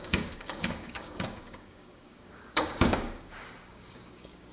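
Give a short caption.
An Alaskan malamute licking and nosing the glass pane of a door.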